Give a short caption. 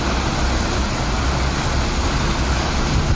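Steady, even rushing noise of a heavy rainstorm, with a low rumble underneath.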